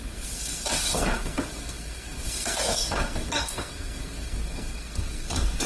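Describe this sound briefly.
Onions frying in a pan of hot oil on the stove, sizzling, with two short surges of louder hissing and light clinks of the pan and its lid.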